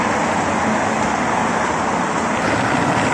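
City street traffic on wet roads: a steady hiss of tyres and engines that grows louder near the end as a vehicle comes closer.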